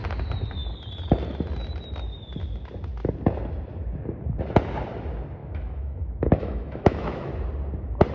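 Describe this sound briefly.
Fireworks going off: many sharp bangs and booms at irregular intervals over a steady crackling rumble.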